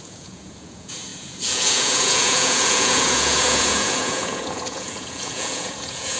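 Hot chicken broth poured from a jug into a stainless steel pot of sautéed grated carrots. The pour starts about a second in, is loudest for about three seconds, then eases off.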